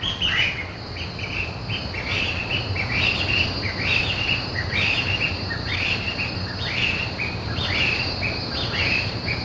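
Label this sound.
magpie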